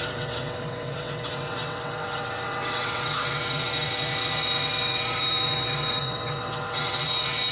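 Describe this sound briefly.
Steel City bench grinder running with a steady motor hum while the top bevel of a steel Boxmaster negative rake scraper is sharpened against the spinning wheel.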